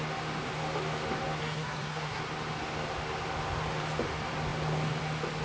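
Steady low hum and hiss of workshop room noise, with a few faint clicks.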